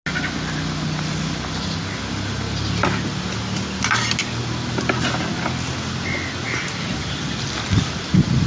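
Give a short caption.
Pot of prawn sour soup at a rolling boil: steady bubbling with scattered short pops and clicks.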